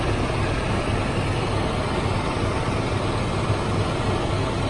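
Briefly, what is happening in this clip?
A helicopter in flight, heard from inside the cabin: steady, loud engine and rotor noise with a strong low hum underneath.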